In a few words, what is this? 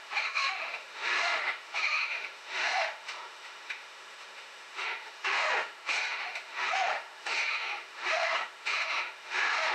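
file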